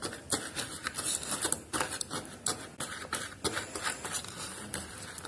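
Pink plastic spoon stirring a gritty sugar-and-honey mixture in a small bowl: soft, irregular scrapes and light taps of the spoon against the bowl.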